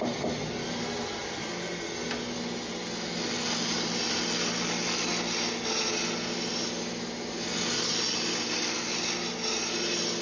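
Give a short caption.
Wood lathe running with a turning gouge cutting a spinning wooden mallet blank, roughing the handle down to diameter.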